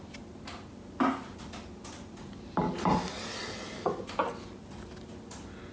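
Agate stone candle holders being handled: a few sharp clinks and knocks as the stone pieces are picked up and set down on a hard tabletop, with a short scrape about two and a half seconds in.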